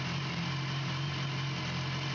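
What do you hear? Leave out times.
BMW S 1000 XR's 999 cc inline-four, on its stock exhaust, idling steadily and blipped by the throttle a few times.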